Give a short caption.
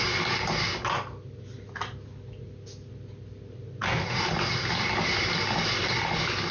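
Hand-cranked chrome pasta-rolling machine turning as a sheet of dough is rolled thin between its steel rollers: a steady mechanical whirring.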